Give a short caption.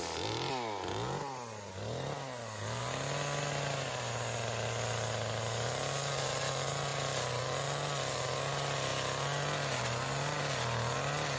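Gas chainsaw held at high revs while cutting into a wood carving.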